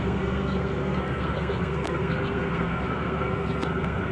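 A ship's engine running with a steady, even drone, heard from on board. Two sharp clicks cut through it, about two seconds in and again near the end.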